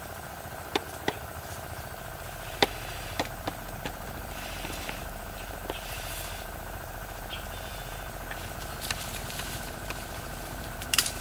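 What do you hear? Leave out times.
A steady hum at a few fixed pitches, with scattered sharp snaps and cracks as a burning torch and branches are handled in dense foliage.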